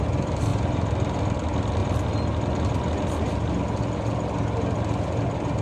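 A city route bus's diesel engine running steadily, heard from inside the passenger cabin as an even low hum.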